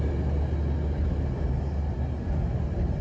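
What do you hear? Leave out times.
A Metro-North push-pull train of coaches with a P32AC-DM diesel locomotive at the rear rolls past at close range. It makes a steady, loud rumble of wheels and running gear over the rails.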